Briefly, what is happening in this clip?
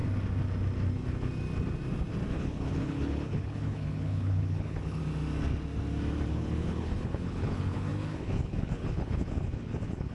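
Yamaha motorcycle engine heard from the rider's seat while riding a twisty road, its pitch rising and falling again and again as it accelerates out of and slows into bends, with steady wind noise over it.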